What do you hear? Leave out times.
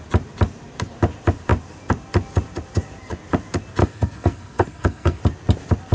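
Kitchen knife mincing garlic on a plastic cutting board.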